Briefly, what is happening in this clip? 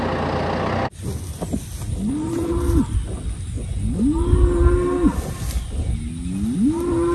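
Young calves mooing.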